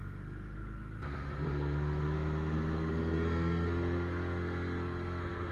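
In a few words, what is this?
motorcycle engine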